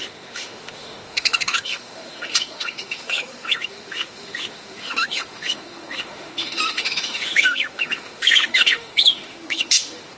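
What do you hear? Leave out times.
A flock of budgerigars chattering: a continuous stream of short, quick chirps and warbles from several birds at once.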